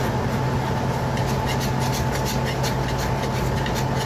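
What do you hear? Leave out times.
Palette knife scraping soaked gummed paper tape off a wooden stretching board.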